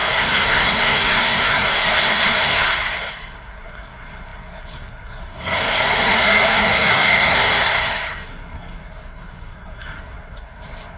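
Horn of an approaching diesel multiple-unit train sounding two long warning blasts, each sliding up in pitch at the start and then holding steady.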